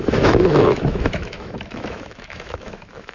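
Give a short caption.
Handling noise from a fishing rod and reel on a kayak while a topwater lure is cast and retrieved.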